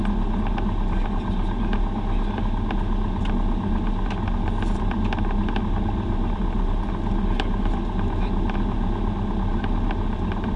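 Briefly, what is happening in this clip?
Cessna 172's piston engine and propeller running steadily, heard from inside the cockpit.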